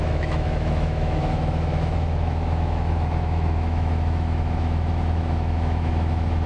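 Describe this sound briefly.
Piper PA-28's piston engine and propeller droning steadily in cruise, heard inside the cabin: a loud, constant low hum with a stack of steady tones above it.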